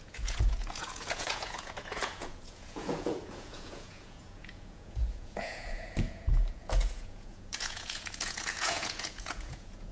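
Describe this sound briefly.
Plastic trading-card pack wrappers crinkling and tearing as packs are opened, with the cards being handled. The sound comes as many short, irregular rustles.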